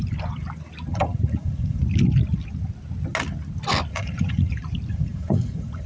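Water lapping against a small boat's hull, with a few short sharp ticks and splashes as a handline is hauled in hand over hand.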